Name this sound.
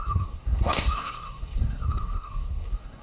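fishing reel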